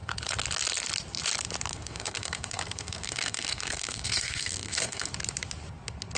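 A clear plastic packaging bag crinkling in quick, dense crackles as hands squeeze a foam squishy through it, thinning out near the end.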